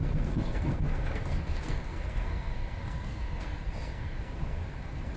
MRT station platforms, Wait for the first train, Sony PCM D50 + Soundman OKM II